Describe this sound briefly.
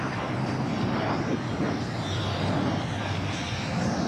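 USAF Thunderbirds F-16 fighter jets flying in formation: a steady jet engine noise with a low hum underneath.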